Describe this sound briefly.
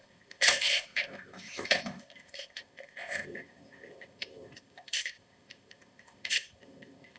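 Small plastic and metal parts of a toy engine being handled and taken apart: scattered clicks and light taps of tiny pieces.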